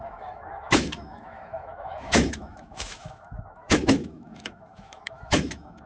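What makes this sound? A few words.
goose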